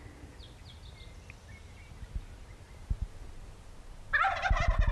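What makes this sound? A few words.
wild turkey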